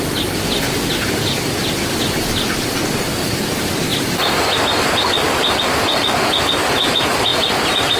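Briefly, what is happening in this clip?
Rural outdoor ambience.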